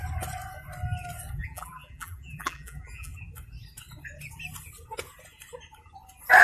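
Ayam Kampung Yudistira hens pecking pellet feed from a trough, a scatter of faint light clicks. About six seconds in, a rooster crows loudly for about two seconds.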